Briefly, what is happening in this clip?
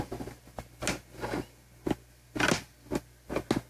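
Irregular small clicks and rubbing noises, typical of a handheld camera being handled as it moves, over a faint steady low hum.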